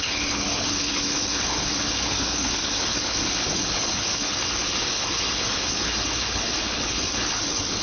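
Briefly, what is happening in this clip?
Thick slabs of pork sizzling steadily on a tabletop Korean barbecue grill. A few sharp metal clicks stand out as tongs and scissors turn and cut the meat on the grill plate.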